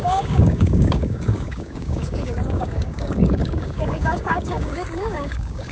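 Water sloshing around a wire-mesh fish trap held at the surface beside a boat's hull, over a low wind rumble on the microphone, with faint voices.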